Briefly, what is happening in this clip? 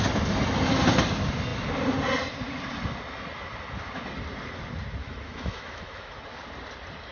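Container freight train's wagons rolling past close by on the track.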